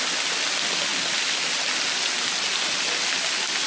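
Fountain jet spraying water that falls back into a shallow pool, a steady rain-like hiss of splashing.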